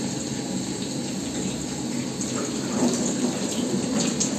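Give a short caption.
Steady rushing hiss of khichdi cooking in a steel pot on a small gas burner mounted on an LPG cylinder, with a few light clinks of a plastic spatula against the pot.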